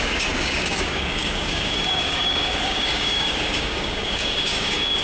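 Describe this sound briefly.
Steady mechanical running noise.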